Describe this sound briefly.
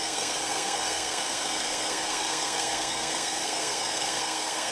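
Hand-held hair dryer running steadily, a constant rush of air with a low motor hum beneath it, blowing hot air onto an inkjet print head to dry it after cleaning.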